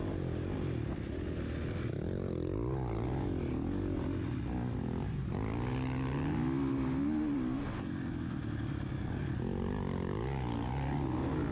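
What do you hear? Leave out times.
KTM 250 SX-F motocross bike's single-cylinder four-stroke engine at race pace, its pitch climbing and dropping over and over as the throttle is opened and shut and the gears are shifted.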